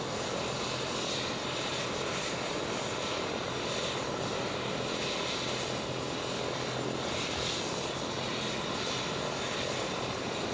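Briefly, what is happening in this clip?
Landed rescue helicopter's engines running steadily, a constant mechanical drone with a higher whine over it and no change in level.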